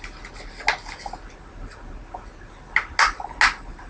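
Plastic Blu-ray case being handled and closed: a few sharp plastic clicks, the loudest two close together a little past three seconds in.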